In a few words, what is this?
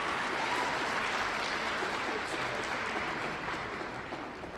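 applause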